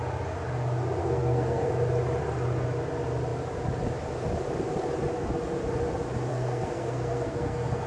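Diesel locomotives hauling a loaded coal train: a steady low engine throb that swells and eases, with a higher drone above it.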